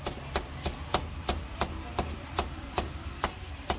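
Meat cleaver chopping crispy roast pork belly on a round wooden chopping block: a steady run of sharp knocks, about three a second.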